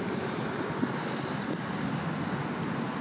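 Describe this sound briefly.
Steady low rumble of engines mixed with wash of water, even throughout with no distinct events.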